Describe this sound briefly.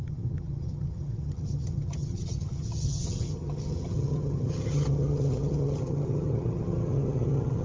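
Inside the cabin.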